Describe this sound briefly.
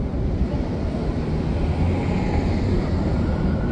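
City street traffic: a steady low rumble of passing vehicles.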